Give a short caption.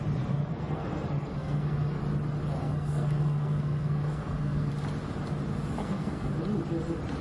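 Airport terminal background noise with indistinct voices.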